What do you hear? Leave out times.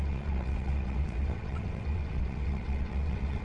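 Kenworth W900 semi truck's diesel engine running with a steady low rumble as it rolls slowly toward a toll booth.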